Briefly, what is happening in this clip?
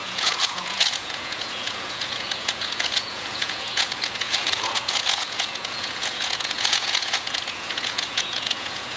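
DaYan + MF8 4x4 speed cube being turned fast by hand: a continuous run of plastic clicks and clacks as its layers snap round during a timed solve.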